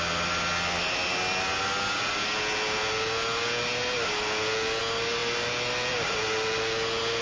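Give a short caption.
A Honda CBR600RR's inline-four engine, heard onboard at full racing revs with a raspy, high-revving tone. The pitch drops sharply as the bike comes through a corner.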